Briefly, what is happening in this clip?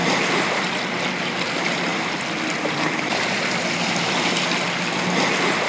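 Jet skis running on the river some way off, their engine note shifting in pitch, over a steady wash of water noise.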